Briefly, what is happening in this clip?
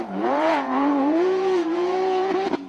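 Rally car engines at full effort on a gravel stage, one car after another.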